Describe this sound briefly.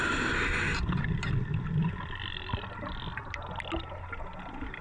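Scuba diver breathing through a regulator underwater.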